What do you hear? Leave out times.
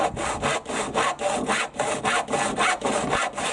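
Handsaw cutting through a timber decking board in quick, even back-and-forth strokes.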